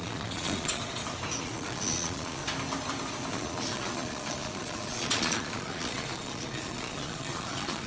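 Garage door opener motor running steadily as it lowers a sectional door on extension springs, with a few short clicks along the way.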